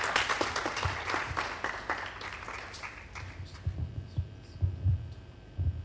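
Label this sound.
applause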